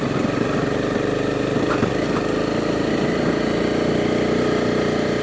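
Honda CB250R's single-cylinder engine running at low, steady revs as the motorcycle climbs a rough forest road, with a couple of light knocks about one and a half seconds in.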